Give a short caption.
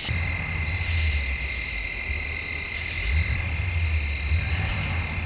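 Steady night chorus of crickets and other insects, several trilling at once at high pitch.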